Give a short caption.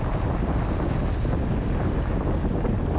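Steady wind rumbling on the microphone, heaviest in the low end, with no distinct events.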